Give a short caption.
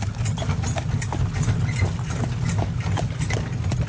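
Gelderlander horse's hooves clip-clopping at a steady working pace as it pulls a driving carriage, with many small knocks and rattles over a steady low rumble.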